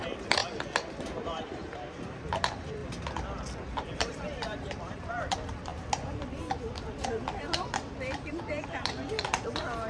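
A shod cavalry horse's hooves clopping irregularly on paving stones as it steps and turns, over the chatter of a crowd.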